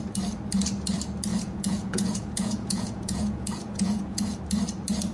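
Edge of an old saw blade scraping short, quick strokes across a copper faceting lap, about three or four scrapes a second, scoring cross-hatched grooves that texture the lap for charging with diamond. A steady low hum from the faceting machine runs underneath.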